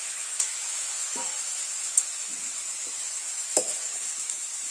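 Fresh leafy greens sizzling in hot oil in a wok, a steady hiss, with a few sharp clinks of metal against the pan, the loudest about two-thirds of the way through.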